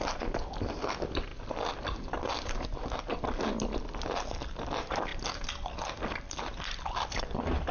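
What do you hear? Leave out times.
Biting into a crispy fried Vietnamese spring roll (chả giò) wrapped in lettuce, picked up close by a clip-on microphone.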